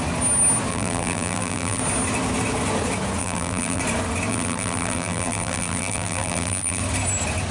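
Chevrolet El Camino SS's V8 running steadily at low speed as the car rolls slowly by, a deep, even exhaust sound with no revving.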